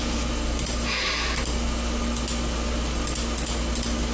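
Scattered light computer mouse clicks, several in quick pairs, over a steady low electrical hum.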